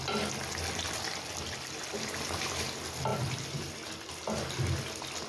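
Wooden spoon stirring chicken karahi in a metal pot, over a steady sizzle of the simmering curry, with a few sharp knocks of the spoon against the pot.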